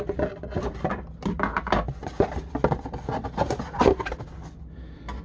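Cardboard box and packaging rustling while a hard plastic playset piece is lifted out and set down on a table, with scattered light knocks and scrapes; the loudest rustle comes right at the start.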